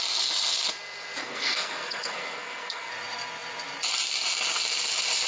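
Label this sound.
power tool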